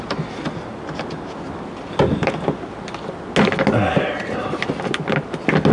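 Plastic vapor barrier sheet being peeled by hand off a tailgate's inner panel, crinkling and crackling as it pulls free of its adhesive bead. Scattered clicks at first, a louder rustling burst about three and a half seconds in, then a quick run of crackles near the end.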